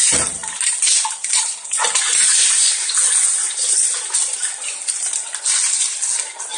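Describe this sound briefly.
Food sizzling in hot oil in a stainless steel wok, with a metal spatula scraping and clinking against the pan as the ingredients are stirred.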